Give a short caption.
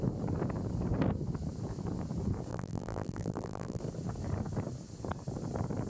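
Wind buffeting the microphone during an outdoor walk.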